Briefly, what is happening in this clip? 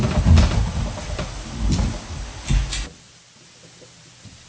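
Close bumps, knocks and rustling as the pastor steps down from the pulpit and moves to his seat, picked up on the sermon microphone.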